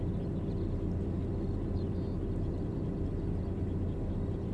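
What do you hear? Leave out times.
A steady low engine hum with a few faint clicks.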